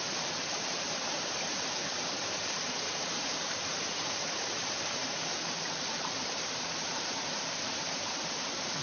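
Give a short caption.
Small waterfall splashing into a pool: a steady rush of falling water.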